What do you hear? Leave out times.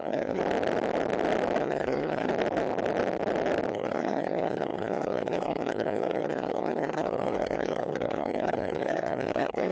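Freshly rebuilt Honda NTV600 V-twin engine running steadily at cruising speed, heard with the wind and road noise of the moving motorcycle.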